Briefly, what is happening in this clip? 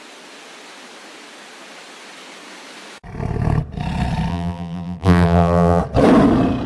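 A faint, steady outdoor hiss.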